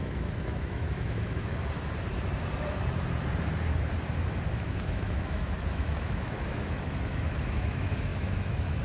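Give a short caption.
Steady road traffic noise of passing cars and motorbikes, with a constant low rumble.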